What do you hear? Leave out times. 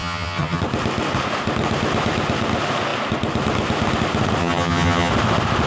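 Massed machine-gun fire: several guns firing long bursts together in a dense, rapid rattle.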